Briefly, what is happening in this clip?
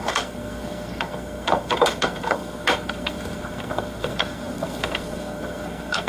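Irregular clicks and small taps of a long-shaft Phillips screwdriver turning out screws and knocking against a first-generation PlayStation 3's plastic case.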